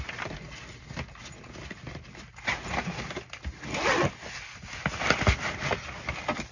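Zipper on a fabric bag being pulled in several short runs, with rustling and light knocks of supplies shifted inside the bag.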